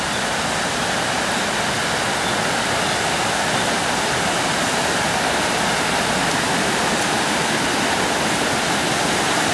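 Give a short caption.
Running water of a small stream or culvert outflow, a steady rushing that grows gradually louder.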